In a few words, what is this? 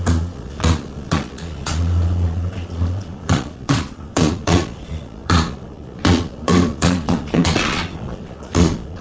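ladle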